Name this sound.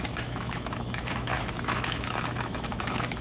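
plastic wrapper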